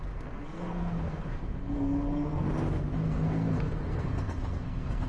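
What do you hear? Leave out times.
Performance car engines pulling hard under acceleration, heard from inside the cabin.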